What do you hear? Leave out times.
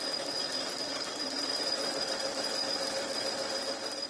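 Metal lathe running while a grooving tool cuts a shallow groove into a round workpiece.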